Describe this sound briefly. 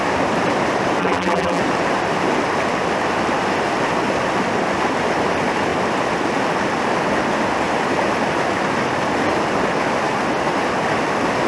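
Fast mountain river rushing over white-water rapids, an even, unbroken noise of water.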